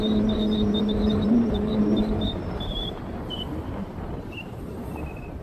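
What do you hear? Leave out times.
Jet ski engine running at a steady pitch over a rush of noise.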